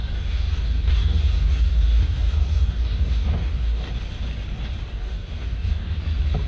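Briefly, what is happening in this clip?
Empty freight cars rolling past on the rails with a steady low rumble of steel wheels on track, with a few faint clicks as wheels cross rail joints.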